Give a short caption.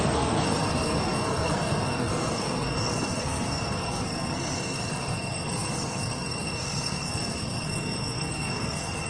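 A steady, high-pitched insect drone runs throughout.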